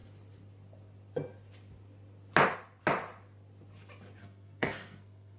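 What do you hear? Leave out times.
Kitchen knife slicing mushrooms on a plastic chopping board: about six sharp knocks of the blade hitting the board at uneven intervals, with a steady low hum underneath.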